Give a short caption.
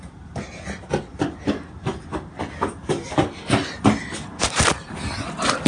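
Handling noise from a phone being carried and covered.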